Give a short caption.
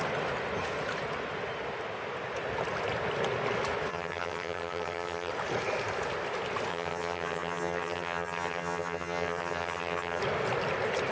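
Shallow seawater splashing and sloshing as a dog paws and noses at a stick on the sandy bottom.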